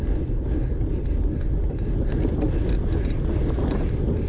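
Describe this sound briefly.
Steady rumble of a cyclocross bike riding fast over a dirt course: wind on the microphone and tyres on the ground, with frequent short clicks and rattles from the bike going over bumps.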